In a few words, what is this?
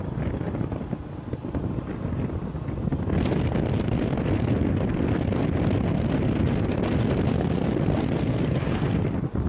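wind noise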